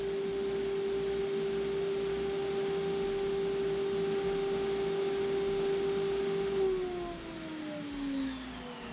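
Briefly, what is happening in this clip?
SAMCO long-belt stroke sander running with a steady motor hum while an aluminium plate is linished under the belt with the hand pad.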